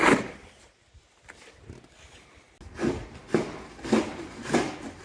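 Yellow plastic snow shovel scraping hardened, icy snow off the pavement. There is one loud scrape under half a second in, then from the middle on a run of short scrapes about two a second.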